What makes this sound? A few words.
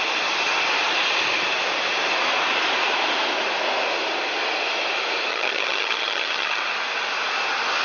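jet engine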